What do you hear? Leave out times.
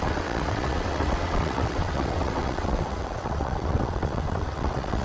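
A car driving steadily on a paved road, heard from inside: a constant low rumble of engine and tyre noise with no changes in pace.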